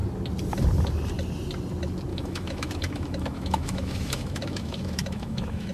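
Steady low rumble of a car heard from inside the cabin, with faint scattered ticks.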